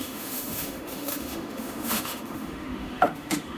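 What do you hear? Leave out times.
Footsteps of rubber-soled Xiaomi running shoes on a polished stone tile floor: a few soft steps and sole squeaks.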